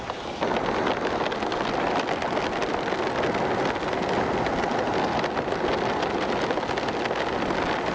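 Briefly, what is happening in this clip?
A low, rough rumble of wind buffeting the microphone.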